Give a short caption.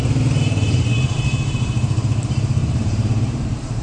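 A steady low drone of a motor or engine running.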